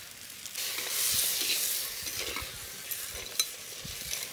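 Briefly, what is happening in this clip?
Crab pieces frying and sizzling in an earthen clay pot, stirred with a metal spoon that scrapes against the pot. The sizzle swells louder several times as the pieces are turned.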